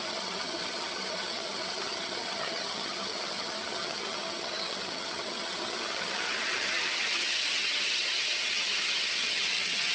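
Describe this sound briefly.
CNC machining center's spindle cutting grooves into sheet stock.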